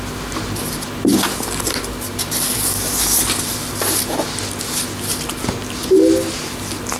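Siamese cat rolling and rubbing on a towel against a cardboard box: soft rustling and scuffing, with a sharp thump about a second in and a smaller click soon after. Near the end comes a short pitched squeak.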